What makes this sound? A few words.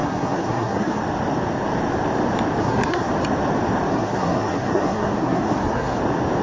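whitewater rapid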